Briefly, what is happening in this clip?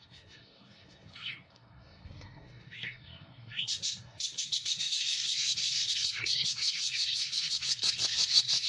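Budgerigars calling inside a clay nesting pot.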